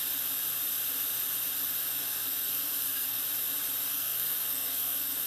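Steady hiss with a faint low hum from running dental equipment, such as the high-speed suction, while a diode laser cuts soft tissue.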